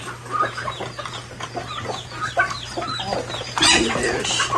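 Domestic hens clucking, many short calls one after another, with a sharp knock about four seconds in.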